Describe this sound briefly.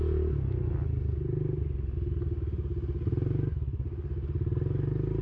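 Honda 70's small single-cylinder four-stroke engine running close by, its pitch wavering as the throttle is worked over rough going.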